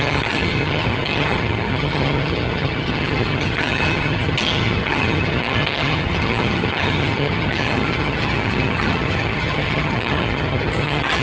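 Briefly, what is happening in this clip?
An empty rake of passenger coaches rolling slowly along the track, its wheels clicking irregularly over the rail joints over a steady low rumble.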